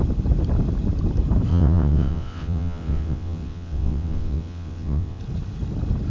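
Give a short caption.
A light breeze buffeting the camera microphone: a low, gusty rumble that keeps rising and falling.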